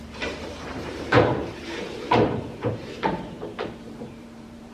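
A long thin wooden batten being laid across timber deck beams, knocking against them half a dozen times, the loudest knocks in the first two and a half seconds.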